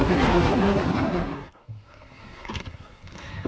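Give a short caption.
BMW S 1000 XR four-cylinder engine held flat out at top speed in sixth gear, a steady engine note under heavy wind roar.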